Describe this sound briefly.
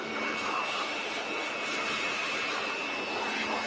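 Handheld electric air blower running steadily at full speed with a rushing whine, blowing dust out of a CRT TV chassis.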